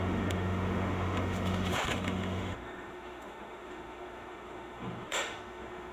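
Sharp crunching bites into a hard grey block held in the mouth: one loud crack about one and a half seconds in and another, with a small crack just before it, near the end. A steady hum sounds under the first bite and stops abruptly about two and a half seconds in.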